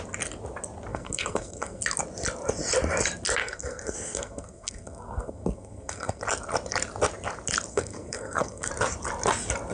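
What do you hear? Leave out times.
Close-up sound of a person chewing a mouthful of kimchi fried rice with Spam, mouth closed.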